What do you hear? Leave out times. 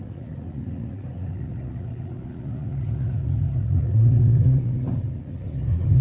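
Nissan GT-R R35's twin-turbo VR38DETT V6 running at low revs as the car creeps forward.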